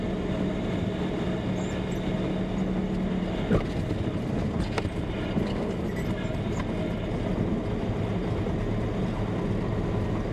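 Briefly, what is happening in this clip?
Cockpit noise of a Cessna 172 landing: the piston engine and propeller running steadily under a loud rush of air.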